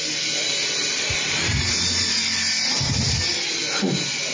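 Tiny electric rotor motors of a sensor-controlled toy mini helicopter, giving a thin, steady, high-pitched buzz as it hovers. A few dull low bumps come through as well, the loudest near the end.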